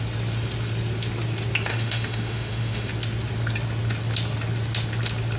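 Batter-coated banana pieces frying in a shallow pan of oil over low heat: a soft sizzle with scattered crackles and pops, over a steady low hum.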